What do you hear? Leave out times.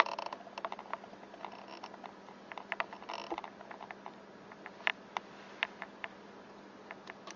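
Keys of an Elektronika MK-52 calculator being pressed: short, sharp clicks at irregular intervals, some in quick runs, over a faint steady hum.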